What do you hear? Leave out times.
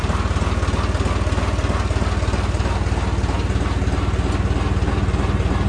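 A few light clicks.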